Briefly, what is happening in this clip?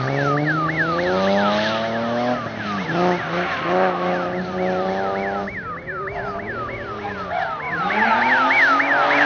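Rally car driven hard: the engine's revs climb and drop again and again with gear changes and lifts off the throttle, over a fast run of short high chirps.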